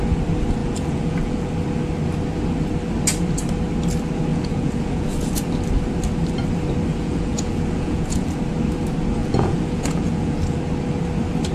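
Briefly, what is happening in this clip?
Scattered light clicks and taps of eating by hand: fingers working rice and crab against a plate.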